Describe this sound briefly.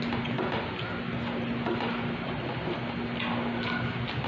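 Eating sounds: faint, irregular soft clicks and smacks of chewing and of fingers picking at air-fried chicken, over a steady low hum.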